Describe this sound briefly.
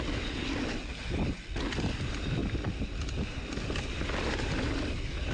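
Mountain bike descending a dirt trail: a steady rush of wind on the microphone over tyre noise.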